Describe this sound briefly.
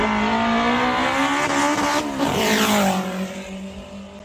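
Turbocharged Honda K24 inline-four in an EG Civic pulling hard, heard from inside a car running alongside.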